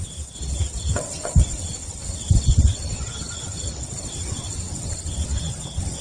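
Insects chirping in grass, a steady, rapid high-pitched pulsing, with a few dull low thumps between about one and two and a half seconds in. No cannon shot is heard.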